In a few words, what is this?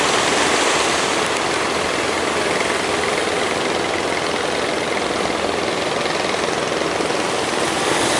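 waves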